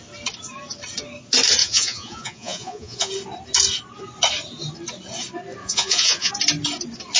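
Irregular small clicks, taps and clinks of fingers working a bare wire onto a small plastic part of a rice cooker's wiring, with several sharper knocks, the loudest about one and a half seconds in.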